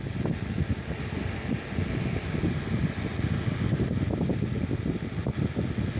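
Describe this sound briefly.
Steady rushing of a fan, with air buffeting the microphone in an uneven low rumble.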